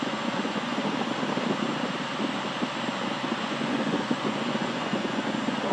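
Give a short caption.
Cirrus SR20's six-cylinder piston engine and propeller droning steadily in the cabin during the climb.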